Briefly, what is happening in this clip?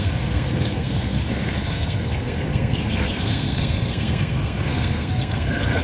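Footfalls of a group of runners jogging together on grass, a rhythmic patter of many feet over steady low outdoor noise.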